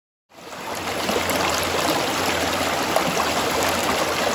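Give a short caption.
Shallow mountain stream rushing and riffling steadily over rocks and cobbles.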